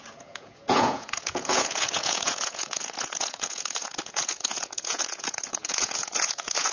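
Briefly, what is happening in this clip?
Crinkling and tearing of wrapping as a sealed trading-card box is opened by hand, with irregular rustling and handling of the box and its cards.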